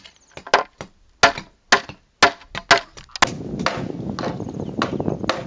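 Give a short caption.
Hollow green bamboo poles clacking and knocking against each other as they are handled and stacked.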